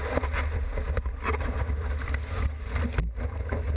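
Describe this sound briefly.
Sea water sloshing, splashing and gurgling against a board-mounted action camera's waterproof housing as a surfboard is paddled and pushed through whitewater, over a constant low rumble of water buffeting the housing.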